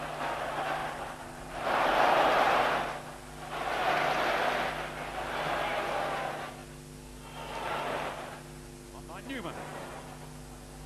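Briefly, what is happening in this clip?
Stadium football crowd singing and chanting in celebration of a goal just scored.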